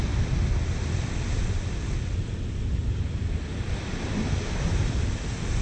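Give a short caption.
Wind rumbling on the microphone over the wash of small ocean surf on a sandy beach, the hiss of the surf swelling and fading a couple of times.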